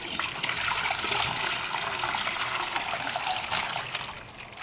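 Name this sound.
water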